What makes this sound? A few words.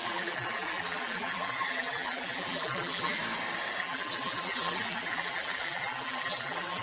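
vacuum cleaner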